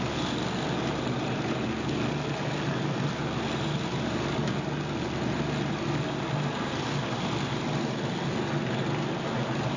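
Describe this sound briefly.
Mainca CM-41 bowl cutter running steadily, its knives chopping meat paste in the turning bowl.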